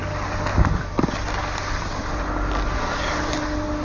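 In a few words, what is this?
skis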